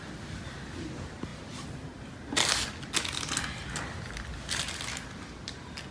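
Plastic bottle and packaging being handled: a few crinkling, rustling bursts, the loudest about two and a half seconds in, then a few light clicks near the end.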